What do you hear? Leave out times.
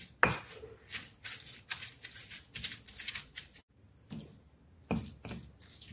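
Stone pestle pounding and grinding boiled green chilies in a volcanic-stone mortar (Indonesian ulekan and cobek).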